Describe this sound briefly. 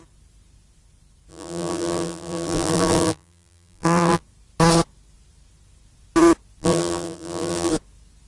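A fly buzzing in stops and starts: two longer buzzes.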